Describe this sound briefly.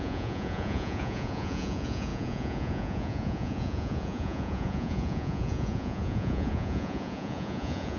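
Autorack freight cars rolling past on a curve, a steady loud rumble of wheels on rail with some clacking at the joints. Now and then a high wheel squeal rises from the curve.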